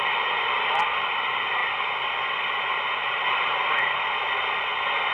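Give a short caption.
Steady static hiss from a CB radio between transmissions, with no voice coming through.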